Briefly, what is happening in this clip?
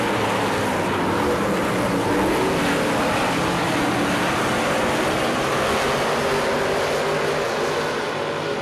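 Several dirt-track Hobby stock car engines running together at racing speed, their pitches rising and falling as the pack circles the oval. One surge, late on, is louder than the rest as cars pass close.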